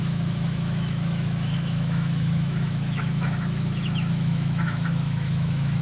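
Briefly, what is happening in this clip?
Muscovy ducklings peeping in short, high chirps, a few at a time and now and then, over a steady low hum.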